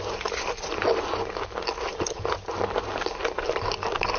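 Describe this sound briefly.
Close-miked biting and chewing of crispy fried chicken: dense, crackly crunching throughout.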